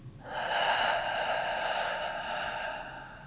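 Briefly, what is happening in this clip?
A person's deep breath out.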